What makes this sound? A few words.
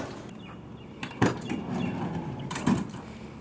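knocks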